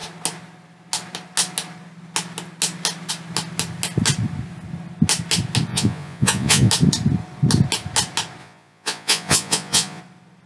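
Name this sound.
pottery paddle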